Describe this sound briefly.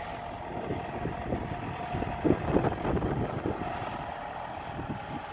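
Tractor engine running steadily as it tows a slurry tanker across a field, a constant drone with a few louder low rumbles now and then.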